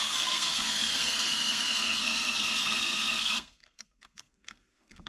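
Cordless drill spinning a Forstner bit through a concealed-hinge jig, boring a hinge-cup hole in a wooden door panel: a steady motor whine with a wavering high cutting tone. It stops abruptly about three seconds in as the drill's battery goes dead.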